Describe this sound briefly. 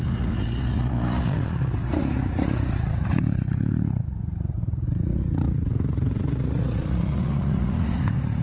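Dirt bike engine revving and letting off again and again as riders hit jumps.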